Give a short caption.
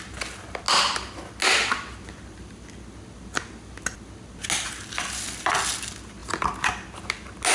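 Sharp plastic snaps and cracks from hands handling toppings over a plastic bowl.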